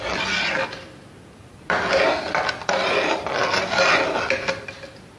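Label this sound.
ladle stirring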